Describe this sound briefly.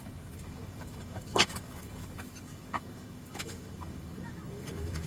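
Scattered sharp clicks and knocks of wooden parts and bar clamps being handled on a workbench during a glue-up.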